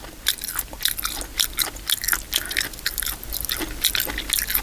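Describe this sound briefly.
Crunchy snack bitten and chewed close to the microphone: a quick run of sharp crunches.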